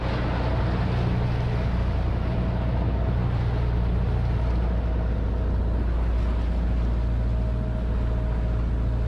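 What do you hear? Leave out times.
Wooden fishing boat's inboard engine running steadily under way, with water rushing along the hull.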